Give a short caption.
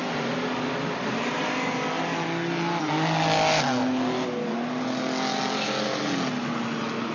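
A pack of stock car engines racing on a dirt oval, several at once, their revs rising and falling as they pass and work through the turns.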